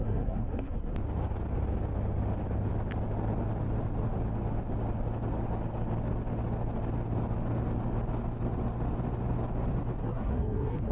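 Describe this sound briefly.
Motorcycle engine running steadily at speed, with wind rushing over the microphone.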